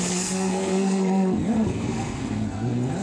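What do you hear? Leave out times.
Rally car engine running hard at high revs.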